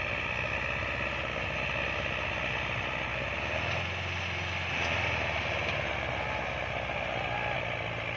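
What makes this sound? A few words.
tractor engine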